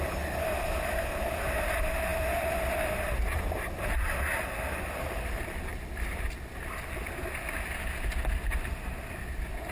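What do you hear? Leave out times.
Mountain bike riding fast down a dirt singletrack, heard from a camera on the bike or rider: wind rushing over the microphone and tyres rumbling on the dirt, with a few sharp knocks as the bike hits bumps.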